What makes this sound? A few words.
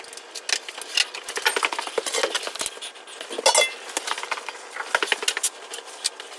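cleaning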